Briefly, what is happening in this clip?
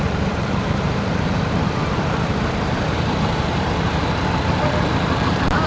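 Narrowboat engine running steadily at low speed, a deep even hum.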